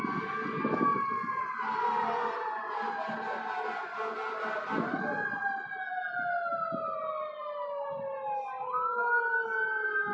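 Approaching fire truck's wailing siren, a slow wail that falls in pitch, rises again about halfway through, falls, and rises once more near the end, over the rumble of passing traffic.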